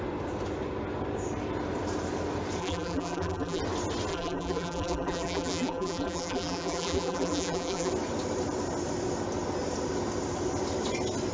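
Lentil and sausage stew heating toward the boil in a lidded cast-iron pot on an induction hob: a steady hiss with fine crackles, over a steady hum.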